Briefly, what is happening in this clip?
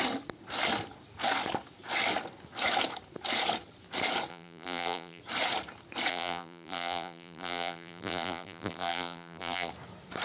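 Milk squirting from a cow's teats into a red plastic bucket during hand milking.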